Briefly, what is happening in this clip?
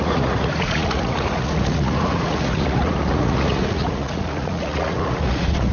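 Shallow water sloshing softly around a wade fisherman's legs.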